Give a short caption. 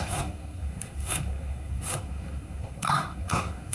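Hands pressing, stretching and squeezing a lump of silver-tinted clear slime, making soft sticky squishes and irregular little pops and clicks.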